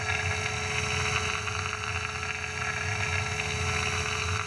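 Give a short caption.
Tormach PCNC 1100 CNC mill roughing an aluminum plate with a half-inch three-flute end mill under flood coolant. The spindle and cutter run steadily through the cut, a constant whine over cutting and coolant noise.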